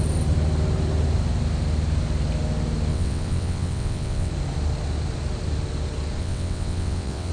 Entrelacs, France - murmures d'insectes
Parking du chalet belvédère du Sapenay, quelques insectes arboricoles, passage d'un avion de tourisme .